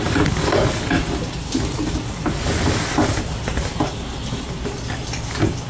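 Scattered light clicks and knocks of hands working a component out of a gas boiler, with the sharpest click about a second in.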